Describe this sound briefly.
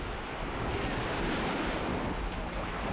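Small sea waves breaking and washing over the sand at the water's edge.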